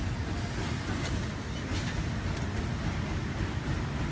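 Steady low background rumble, with a few light clicks of painted sheet-metal frame parts being handled and fitted together.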